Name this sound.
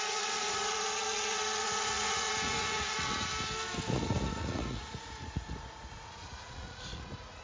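drone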